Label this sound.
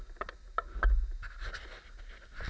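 bicycle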